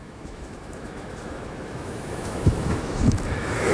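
Rustling, rumbling noise on the microphone, growing louder, with two soft thumps in the second half.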